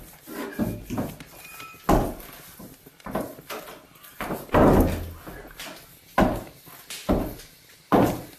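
Slow, heavy thumps on wooden floorboards about every second, from boots walking across the room, with a wooden door thudding shut about four seconds in.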